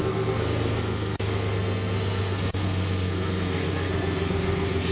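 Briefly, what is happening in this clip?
1999 GMC Sierra's 4.3-litre Vortec V6 starting cold and idling through a Gibson 3-inch cat-back exhaust, heard at the tailpipe.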